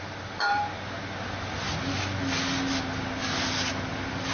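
A shop rag wiping and scrubbing a brake rotor freshly wet with brake cleaner, a steady rubbing. About half a second in there is one short metallic clink.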